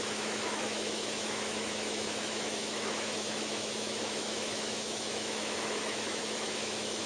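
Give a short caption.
Zenith STOL CH750 light aircraft in level flight: its piston engine and propeller drone steadily, over a constant rush of air across the microphone.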